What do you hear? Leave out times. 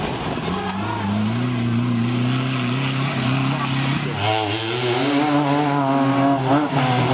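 Cross-country rally 4x4 engines driven hard on dirt tracks, revving up and down through gear changes.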